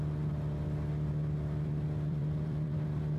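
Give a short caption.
Mercury Mark 28 two-stroke racing outboard driving a small hydroplane, heard close from the cockpit, running steadily under way.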